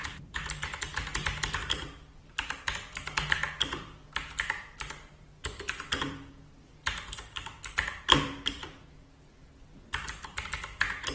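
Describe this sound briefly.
Typing on a Redragon Kumara K552 mechanical keyboard: rapid runs of keystrokes with short pauses between runs.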